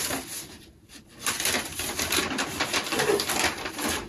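Paper rustling and crinkling as a large folded instruction sheet is unfolded and handled, with a brief lull about a second in.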